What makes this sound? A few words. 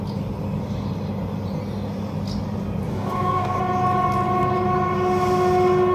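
horn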